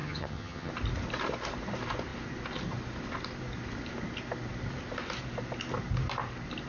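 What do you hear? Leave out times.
A person chewing a french fry close to the microphone, with scattered soft clicks and light rustles from handling the food.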